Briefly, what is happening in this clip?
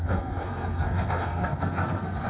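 Caterpillar 315B L hydraulic excavator's diesel engine running steadily as the machine tears into a wood-frame house, with cracking and crunching of splintering lumber and falling debris. A louder crash comes late on.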